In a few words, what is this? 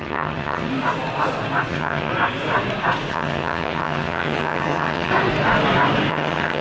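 model locomotive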